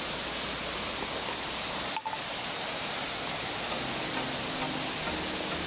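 Waterfall rushing: a loud, steady roar of falling water that dips for an instant about two seconds in.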